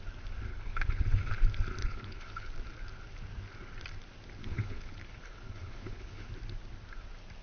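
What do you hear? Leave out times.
Skis sliding and turning through deep powder snow, with a steady low rumble of wind on the camera's microphone.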